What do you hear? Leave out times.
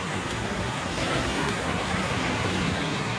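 Sea waves washing on the shore.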